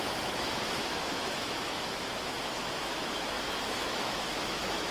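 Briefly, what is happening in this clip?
Sea surf breaking and washing over a rocky shore: a steady rush of foaming water.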